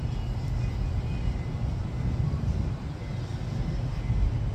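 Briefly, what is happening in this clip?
Outdoor city ambience: a steady low rumble of distant traffic and wind on the microphone.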